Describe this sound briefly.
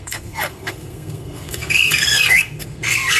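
Rose-ringed parakeets (Indian ringnecks) calling: short whistled chirps.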